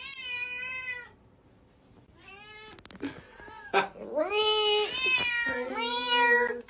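Cat meowing in a series of long, drawn-out yowls that bend up and down in pitch. The calls get louder and come closer together from about halfway through.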